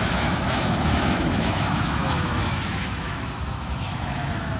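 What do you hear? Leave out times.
Jet engines of a Lion Air narrow-body airliner passing low over the runway to land.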